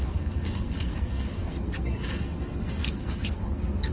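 A man chewing a mouthful of soft taco, with small wet mouth clicks and the rustle of the paper wrapper in his hands, over a low steady hum inside a truck cab.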